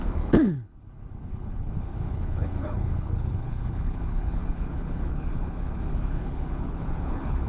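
Steady wind rush on the microphone and road and engine noise from a motor scooter being ridden fast, with a short, sharp falling sound about half a second in.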